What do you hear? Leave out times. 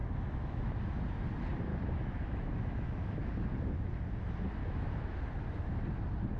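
Steady noise of a car driving on city roads: a constant low rumble of tyres and engine with a hiss of road noise.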